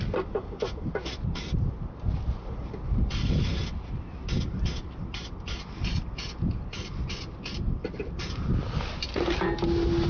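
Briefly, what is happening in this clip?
Aerosol can of aluminium zinc spray in use on bare steel around freshly drilled holes.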